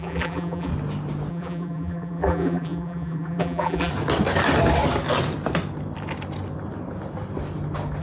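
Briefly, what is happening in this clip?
A paper shopping bag rustling and crinkling as it is handled and takeaway coffee cups are lifted out, with several sharp knocks. A faint steady low hum sits underneath.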